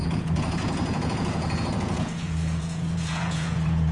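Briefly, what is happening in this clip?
Hydraulic breaker on a Hitachi Zaxis 55U mini excavator hammering concrete in rapid blows, over the steady hum of the excavator's diesel engine.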